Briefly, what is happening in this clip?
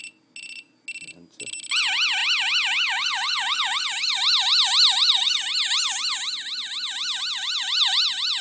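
Scantronic 8136 intruder alarm panel on its engineer's sounder test.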